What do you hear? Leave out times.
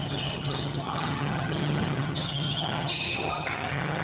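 Game sound of a basketball game in a gym: a ball bouncing on the wooden court amid repeated knocks, short high sneaker squeaks, and players' shouts and calls.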